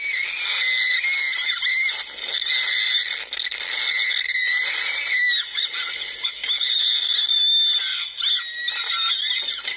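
Three women screaming on a reverse bungee ball ride as it flings and spins them: high, gliding shrieks one after another over a steady rush of noise.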